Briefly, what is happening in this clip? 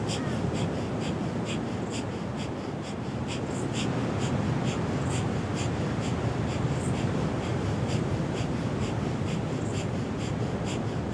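Breath of fire.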